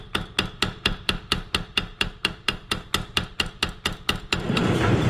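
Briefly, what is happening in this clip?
Power hammer striking a red-hot knife blade held on its dies.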